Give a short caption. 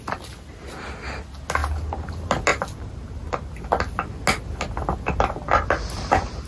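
A puppy gnawing a rubber spiky ball.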